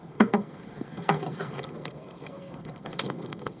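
Open wood fire of dry twigs and branches crackling, with scattered light pops that grow busier toward the end. Two brief voice-like sounds come in the first second and a half.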